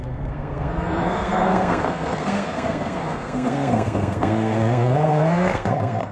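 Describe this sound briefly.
Škoda Fabia rally car's engine driven hard, its note climbing and dropping back again and again as it accelerates and slows through the stage.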